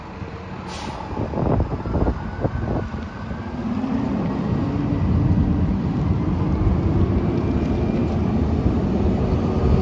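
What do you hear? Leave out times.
Front-load garbage truck's diesel engine running as the truck pulls away.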